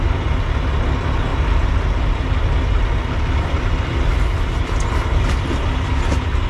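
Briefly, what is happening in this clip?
Freightliner Cascadia semi-truck's diesel engine idling, a steady low rumble heard from inside the cab.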